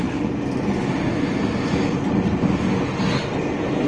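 Steady low rumble of an electric commuter train, heard from inside a passenger carriage.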